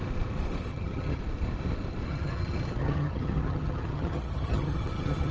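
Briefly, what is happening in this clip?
Small Honda motorcycle engine running under way at city speed, its pitch rising and falling a few times with the throttle, under heavy wind rumble on a helmet-mounted microphone.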